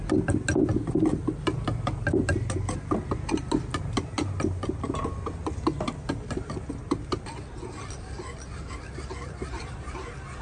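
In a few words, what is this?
clicking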